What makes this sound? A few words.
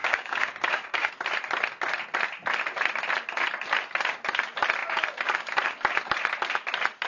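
audience applause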